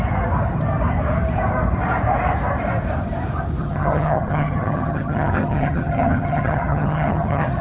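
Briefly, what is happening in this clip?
A dog vocalizing on and off over a steady low rumble.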